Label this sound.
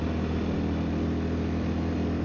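motorcycle engine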